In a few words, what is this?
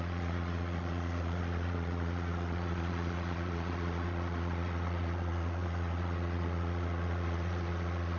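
bulldozer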